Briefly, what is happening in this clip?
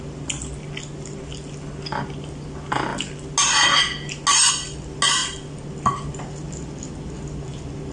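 Eating at a plate.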